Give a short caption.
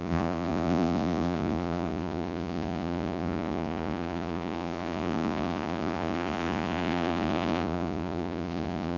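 Ocean surf washing and breaking in a steady rush, with wind buffeting the microphone.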